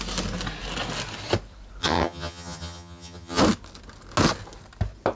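Packing tape on a cardboard box being slit with a blade in a continuous scratchy run of about two seconds, then a handful of sharp cardboard rustles and knocks as the flaps are pulled open.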